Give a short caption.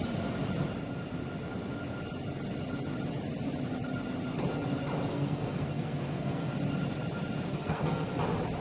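Alstom Citadis 302 low-floor tram rolling into a station platform and slowing, with a steady rumble of wheels and traction equipment.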